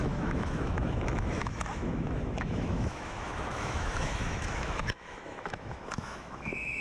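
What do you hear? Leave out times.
Ice hockey skating heard from a helmet-mounted camera: skate blades scraping and carving the ice, with wind rushing over the microphone and a few sharp stick or puck clacks.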